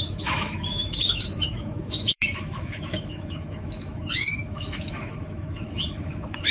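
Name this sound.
canary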